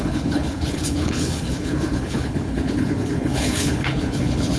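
Light blue plastic crayon rubbing back and forth on paper while a leaf shape is coloured in, with a couple of light taps.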